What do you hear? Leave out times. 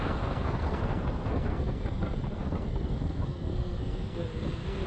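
Vehicle engine running steadily on the move, with wind buffeting the action camera's microphone.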